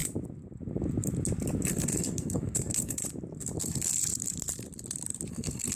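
Close handling noise of plastic toy packaging: hands crinkling and fumbling with an L.O.L. Surprise ball's wrapping right at the microphone, with irregular rustles and small clicks.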